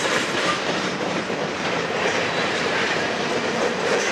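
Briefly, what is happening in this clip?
Freight cars of a long mixed freight train rolling past at close range: a steady, loud rumble and clatter of steel wheels on the rails.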